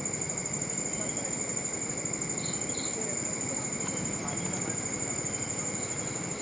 Soundscapes > Nature
Night Crickets on a Quiet Road – Goa Ambience
Nighttime ambient sound recorded on a silent road in Goa, India. Crickets fill the air with a steady, natural rhythm. Peaceful and atmospheric—great for late-night rural or tropical scenes.
ambience, ambient, field-recording, nature